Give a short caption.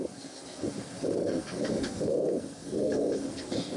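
Birds calling.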